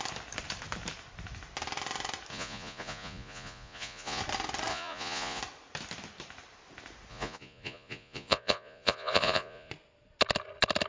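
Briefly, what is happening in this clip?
Paintball markers firing in fast, overlapping strings of pops.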